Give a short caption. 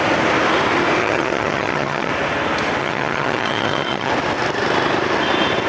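Steady road and wind rush from riding a motorbike through city street traffic, with the engines of surrounding motorbikes and cars mixed in.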